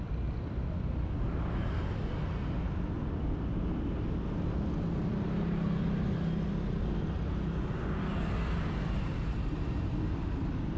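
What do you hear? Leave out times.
City street traffic heard from a bicycle: a steady low road rumble with several vehicles passing by.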